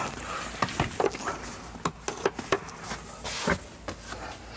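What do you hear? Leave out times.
Sharp clicks and knocks at irregular intervals, a dozen or so, as the rear seat backrest and trim panels of a BMW 6 Series coupe are pushed and seated back into place.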